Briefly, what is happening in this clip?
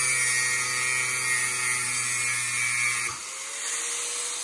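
Angle grinder grinding down the tabs of an aluminium Shimano XT crank spider. The motor runs at full speed.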